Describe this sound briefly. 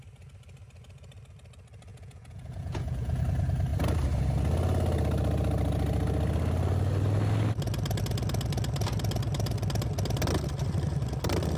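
A 2019 Harley-Davidson Fat Bob's V-twin through a Vance & Hines Short Shots Staggered exhaust, with a Stage 1 tune and Screamin' Eagle Heavy Breather intake. It idles briefly.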